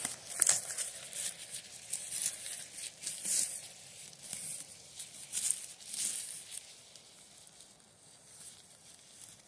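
Clear plastic bag worn over a hand crinkling and rustling in irregular bursts as it brushes through low forest undergrowth, quieter in the last few seconds.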